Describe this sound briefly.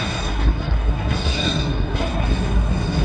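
London Underground sub-surface line train coming out of the tunnel and running into the platform: a low rumble that grows louder.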